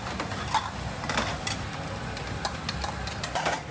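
Hawker stall kitchen at work: a steady low rumble with repeated clinks and knocks of a metal ladle against bowls and a pot, the loudest near the end.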